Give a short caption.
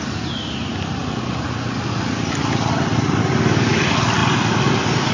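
A vehicle passing on a nearby road.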